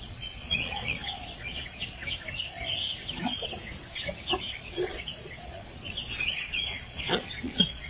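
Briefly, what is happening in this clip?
Morning forest ambience: a steady high insect drone with many short bird chirps and calls throughout, and a few faint knocks here and there.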